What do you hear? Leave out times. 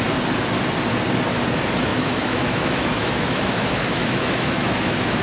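A steady, even rushing noise that never pauses or changes.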